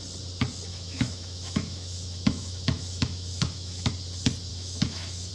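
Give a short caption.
Basketball being dribbled on a concrete driveway.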